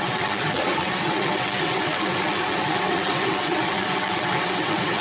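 Steady whir of a kitchen ventilation fan with a few held hum tones, and a single sharp knock about a second in.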